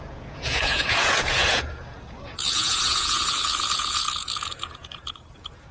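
A large spinning reel on a carp rod giving a steady mechanical buzz for about two seconds, after about a second of rustling handling noise near the start.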